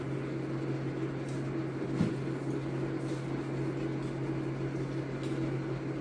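Steady low hum of a household appliance, with a few faint clicks and scrapes of a plastic spoon in a paper cup and soft eating sounds.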